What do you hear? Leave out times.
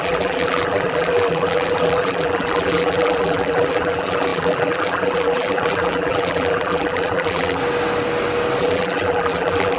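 Abrasive blast gun in a blast cabinet hissing steadily as it blasts rust off old vise parts, with a steady tone underneath.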